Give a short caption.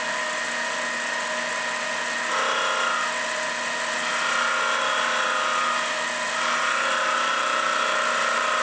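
Harbor Freight 7x12 mini metal lathe running steadily with a whine, spinning a wooden cup blank.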